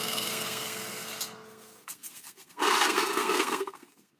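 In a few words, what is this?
drill press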